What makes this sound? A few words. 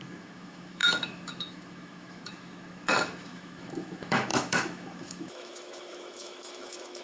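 simmering sauce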